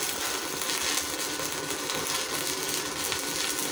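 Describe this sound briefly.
Stick (MMA) welding arc crackling steadily for the whole stretch as a Monolit electrode burns at about 150 amps on a DEKO 200 inverter welder; the arc holds without going out.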